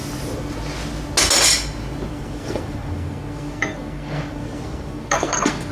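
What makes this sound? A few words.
hiss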